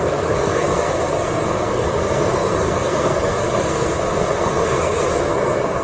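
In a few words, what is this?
balloon burner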